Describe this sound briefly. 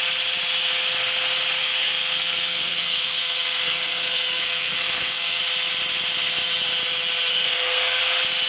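A 4-inch angle grinder running with a steady whine as its wheel grinds along the cutting edge of a steel lawn mower blade, sharpening it. The grinding hiss shifts a little now and then as the wheel moves along the metal.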